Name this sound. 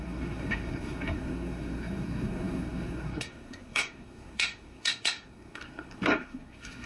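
cutlery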